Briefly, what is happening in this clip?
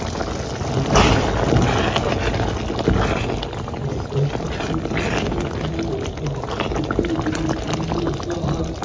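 A thick pot of curried chickpeas bubbling at a simmer while a wooden spoon stirs and scrapes through it against the metal pot. There are a few sharp knocks along the way.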